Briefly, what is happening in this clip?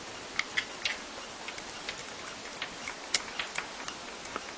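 Scattered small plastic clicks and taps.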